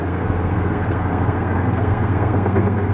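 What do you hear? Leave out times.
Armored military patrol vehicle driving: steady engine drone and road noise with a constant whine, heard from its open gun turret.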